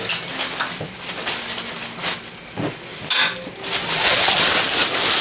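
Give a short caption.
Clear plastic wrap crinkling and rustling as it is pulled off a cordless drill by hand, with a couple of sharp crackles.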